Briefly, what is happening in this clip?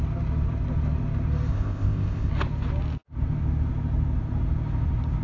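A large engine idling steadily, a low rumble.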